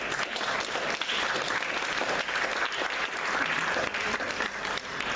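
Audience applauding, a dense, sustained clapping.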